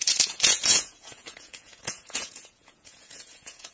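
Black fabric hand strap of a dive light being handled and unfolded: a loud rasping rustle in the first second, then lighter rustles and small clicks.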